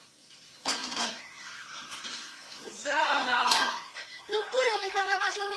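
A baby crying in high-pitched, wavering wails that start about two and a half seconds in and grow louder towards the end, after a brief noise about half a second in.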